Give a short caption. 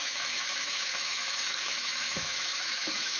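Chili sauce sizzling and bubbling in hot oil with chopped garlic in a wok, a steady frying hiss, stirred with a plastic spatula.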